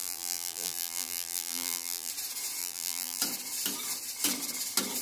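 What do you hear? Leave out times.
Metal spatula scraping and stirring chopped leafy greens around a steel wok.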